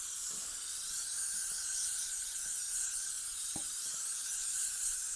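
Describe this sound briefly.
Got2b Glued aerosol hairspray can spraying in one long, steady hiss, with a couple of faint knocks.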